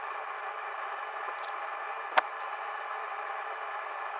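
Steady hiss, with one sharp click about two seconds in.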